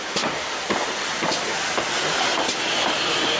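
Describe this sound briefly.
GWR 4144, a Large Prairie 2-6-2 tank steam locomotive, draws up and passes close by, growing steadily louder.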